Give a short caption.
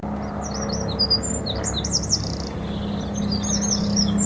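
Dawn chorus: several songbirds singing, with fast repeated trills, over a steady background hiss and low rumble of distant motorway traffic.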